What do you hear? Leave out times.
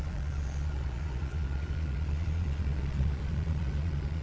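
Mercedes-Benz C63 AMG Black Series 6.3 V8 idling steadily with a deep, even rumble.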